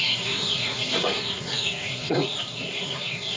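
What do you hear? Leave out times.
Chickens calling without pause, a dense chorus of many quick, high, falling cheeps. A few sharp knocks or clatters cut through it.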